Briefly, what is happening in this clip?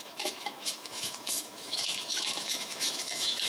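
Nitrile-gloved hands handling a pair of brass field binoculars.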